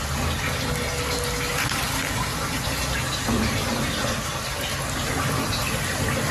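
Breaded fish rolls deep-frying in a pan of hot oil, a steady sizzle, with two sharp clicks about two seconds in.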